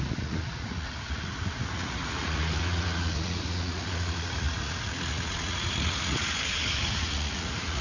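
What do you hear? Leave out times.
A road or rail vehicle passing close by in street traffic, over wind on the microphone.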